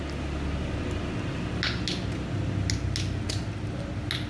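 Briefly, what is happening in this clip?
Cat eating wet food and dry kibble close up: steady wet chewing and licking.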